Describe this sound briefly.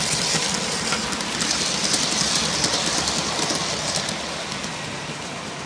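G scale model trains running on the track, a steady rolling noise of wheels and motors.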